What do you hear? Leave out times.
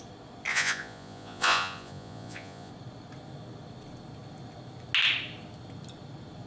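Eggs being cracked and separated by hand over small drinking glasses.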